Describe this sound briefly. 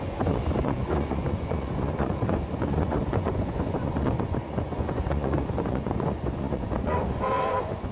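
Beyer-Garratt steam locomotive 6029 working hard at speed: fast exhaust beats over steady rolling wheel and wind noise, heard from a train running alongside.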